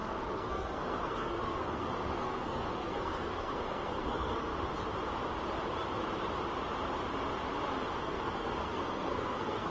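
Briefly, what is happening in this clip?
Alstom MPM76 rubber-tyred metro train running at a steady speed between stations, heard from on board: an even, unbroken rolling and motor noise.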